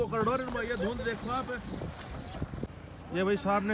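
Mostly men talking, with a low steady vehicle rumble underneath and a brief quieter lull in the middle.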